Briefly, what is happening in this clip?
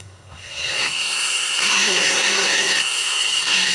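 Handheld rotary tool with a small sanding drum running at high speed, sanding a carbon-fibre gimbal arm.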